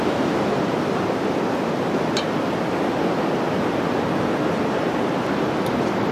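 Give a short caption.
Sea surf on a beach: waves breaking and washing in as a steady rush of noise.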